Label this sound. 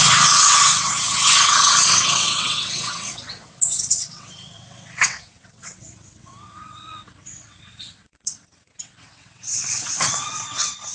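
animal calls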